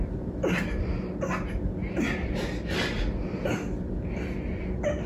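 A man breathing hard through a set of push-ups: short, forceful breaths and grunts roughly every three-quarters of a second, the sound of straining exertion.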